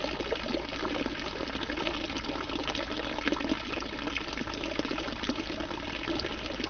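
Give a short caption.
Water from a stone village fountain pouring steadily into its basin, an even splashing trickle.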